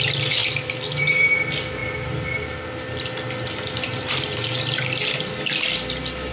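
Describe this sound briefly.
Hands sloshing and squeezing soft lumps of mud in a plastic basin of muddy water, with irregular splashes, drips and small crumbling clicks.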